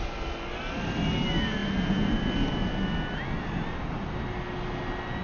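Electric motor and propeller of a large RC model DeHavilland Beaver flying overhead: a thin, steady whine made of several tones that slide down in pitch and then rise again about midway, as the plane passes and the throttle changes. Wind rumbles on the microphone underneath.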